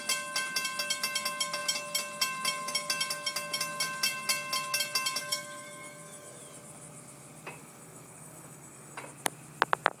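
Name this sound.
crossing bell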